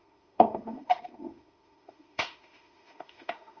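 A ceramic mug knocked down onto a wooden table with one sharp clunk about half a second in, followed by a few lighter clicks and paper-rustle ticks as a folded paper slip is handled.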